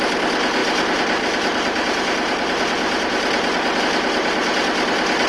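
Large engine running steadily in a machinery room, a dense, even mechanical clatter with a faint steady whine above it.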